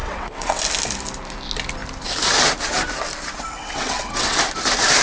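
Gritty rustling and scraping of potting gravel and soil being handled during repotting, with a sharp knock at the start and two longer spells of rustling about two and a half and five seconds in.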